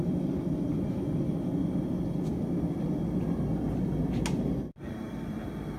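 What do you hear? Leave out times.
Steady low roar of gas burners heating a large steel hotpot tray full of Coca-Cola toward the boil, with a few faint clicks.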